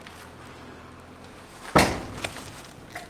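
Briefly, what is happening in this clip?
Gloved hands working warm hard-candy mass and rolling candy ropes on a worktable.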